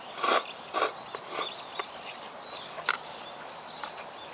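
A person eating ramen noodles, with a few short slurps and mouth noises, the strongest about half a second and a second in. A faint high outdoor chirp, of an insect or bird, sounds underneath.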